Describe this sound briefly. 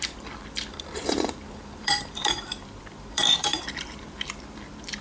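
A person eating Sarawak laksa: slurping noodles and broth and chewing, with metal spoon and fork clinking and scraping against a glass bowl.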